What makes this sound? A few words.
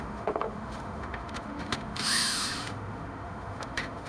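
impact driver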